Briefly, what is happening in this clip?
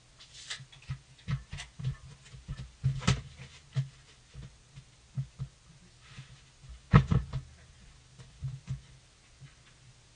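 Irregular knocks, taps and scrapes of hand work on a plywood subfloor during a floor-tile install.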